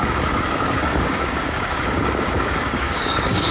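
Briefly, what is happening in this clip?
Loaded log truck's diesel engine running, with the rig rumbling and rattling.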